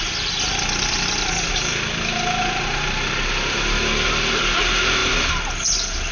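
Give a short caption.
Go-kart engine heard onboard while driving laps, its pitch rising and falling over and over as the kart accelerates and slows.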